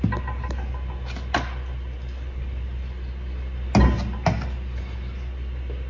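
A few light knocks of spice jars and food containers being picked up and set down on a kitchen countertop, the loudest about four seconds in, over a steady low hum.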